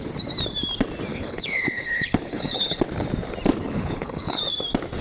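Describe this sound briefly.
Fireworks firing a long run of whistling shots.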